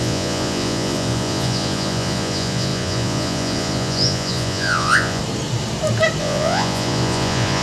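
Pet parrot giving a few short calls that dip and then rise in pitch, starting about halfway through, with faint high chirps just before them.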